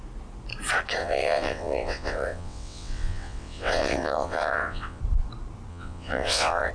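A man whispering in three short, breathy phrases, with a low thump about two-thirds of the way through.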